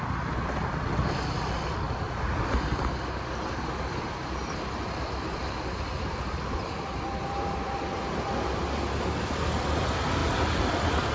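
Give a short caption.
Steady vehicle and road noise.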